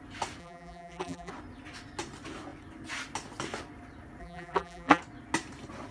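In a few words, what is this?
handling noise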